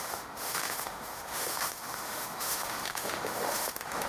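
Footsteps crunching through dry, dead grass and brush, at a steady walking pace of about one step a second, with crackles and rustling of stems.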